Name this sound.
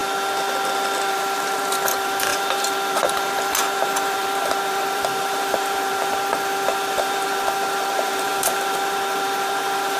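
screwdriver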